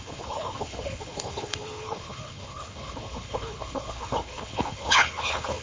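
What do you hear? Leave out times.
A flock of chickens clucking and calling throughout.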